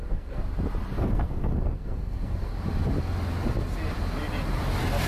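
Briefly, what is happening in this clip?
Ride in an auto-rickshaw.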